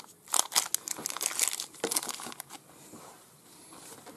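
Plastic packaging bags crinkling and rustling as they are handled, in a busy cluster of crackles over the first few seconds, then fainter.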